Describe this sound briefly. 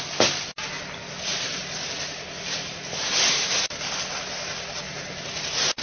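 Thin plastic bag and disposable plastic gloves rustling and crinkling in irregular spells, over a faint steady hum.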